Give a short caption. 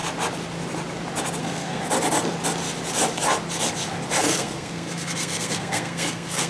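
Pencil scratching across paper in many quick, uneven sketching strokes, with short pauses between them.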